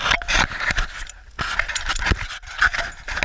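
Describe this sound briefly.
Close handling noise on a GoPro Hero 3 strapped to a dog's vest: irregular clicks, knocks and scrapes as fingers adjust the camera and its mount.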